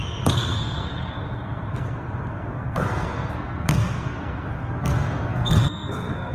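A basketball bouncing on a hardwood gym floor: a handful of irregularly spaced bounces, several followed by a short ringing note.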